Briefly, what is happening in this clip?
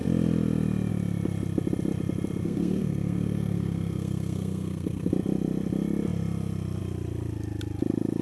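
Sinnis Blade trail motorcycle's engine revving up and down as the throttle is opened and eased off over uneven ground.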